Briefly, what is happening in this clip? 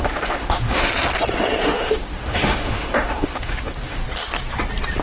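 Close-up mouth sounds of eating rice and fish curry by hand: chewing and small wet clicks and smacks, scattered irregularly.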